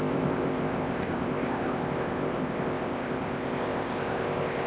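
Steady rushing noise of strong wind mixed with distant jet aircraft noise. A faint steady hum joins about three and a half seconds in.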